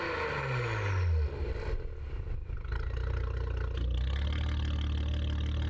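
Porsche Macan GTS twin-turbo V6 through a Milltek downpipe and valved rear silencer exhaust, its revs falling back from a blip and settling into a steady idle about a second in.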